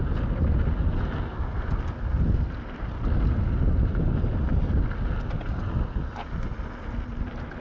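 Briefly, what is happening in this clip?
Wind buffeting the microphone of a mountain biker's camera at speed, over the rumble of knobby tyres rolling on a dirt trail and scattered small clicks and rattles from the bike.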